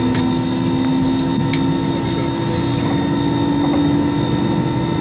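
Airbus A320-family airliner's jet engines heard inside the cabin while taxiing: a steady drone with a hum that rises slightly in pitch. A single click sounds about one and a half seconds in.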